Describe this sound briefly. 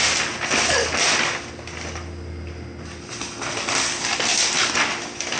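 Handling noises from someone moving about and working with newspaper on a tiled floor: bursts of rustling and scuffing in two spells.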